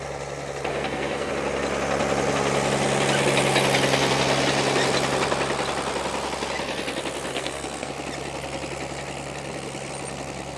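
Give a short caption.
Crawler tractor's engine running steadily under load as it pulls a mounted multi-furrow plough past.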